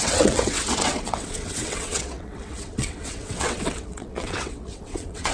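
Paper and plastic wrapping rustling and crinkling irregularly as it is pulled off a new handbag.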